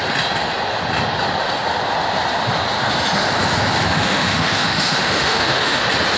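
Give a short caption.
Freight train of tank cars rolling past at close range: a steady rumble of steel wheels on the rails, with scattered clicks as the wheels pass over rail joints.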